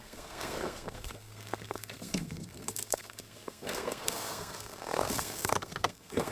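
Fishing tackle being handled in a kayak: a run of small clicks, knocks and rustles as gear is moved about.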